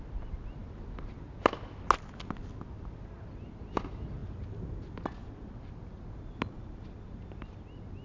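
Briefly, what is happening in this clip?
Tennis ball pops: a ball being struck and bouncing on a hard court, about seven sharp pops spread out.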